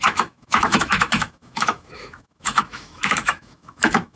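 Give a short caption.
Computer keyboard being typed on in quick bursts of keystrokes, with short pauses between the bursts.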